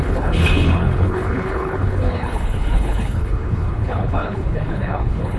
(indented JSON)
{
  "title": "Taipei city, Taiwan - Small shops",
  "date": "2012-11-12 13:47:00",
  "latitude": "25.03",
  "longitude": "121.55",
  "altitude": "19",
  "timezone": "Asia/Taipei"
}